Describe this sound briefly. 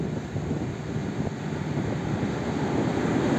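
SM31 diesel shunting locomotive running light at low speed past the platform.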